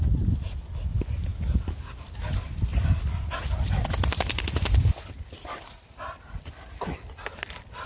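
Sounds from a wet springer spaniel close to the microphone, with a low rumble on the microphone that cuts off about five seconds in. Shortly before that comes a quick rattle of many sharp clicks in a row.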